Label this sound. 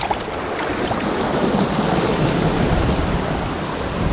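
surf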